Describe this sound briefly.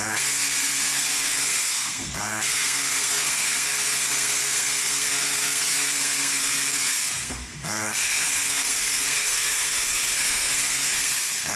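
A CNC plasma cutting machine's engraving head marks a steel sheet with a steady, loud hiss and a low machine hum.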